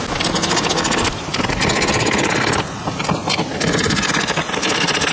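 Small socket ratchet clicking in quick runs with short pauses while 7 mm bolts under the dash are loosened.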